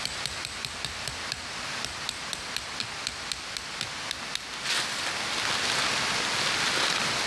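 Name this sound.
hammer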